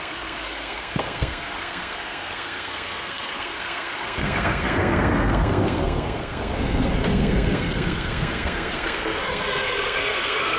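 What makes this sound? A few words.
noise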